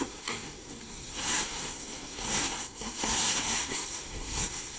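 Dry straw rustling as it is stuffed by hand into woven plastic sacks, in short scoops about once a second.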